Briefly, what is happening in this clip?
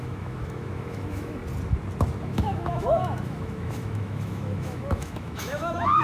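Players shouting during a football match.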